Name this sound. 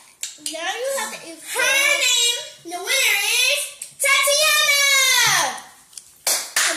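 children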